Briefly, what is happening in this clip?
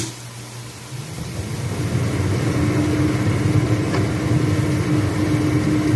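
A click.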